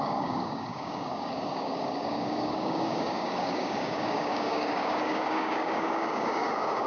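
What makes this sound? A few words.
river water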